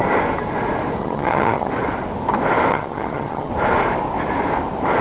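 A person breathing close to the microphone, about one breath a second, with a sharp click near the end.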